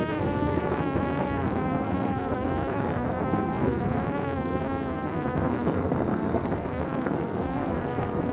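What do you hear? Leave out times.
Parrot Disco fixed-wing drone's electric motor and pusher propeller whining in flight over wind rushing past the microphone.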